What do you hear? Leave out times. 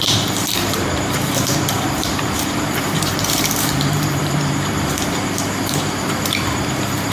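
Fresh raw greens being snapped and torn by hand, bitten and chewed close to the microphone: a few short crisp snaps and clicks.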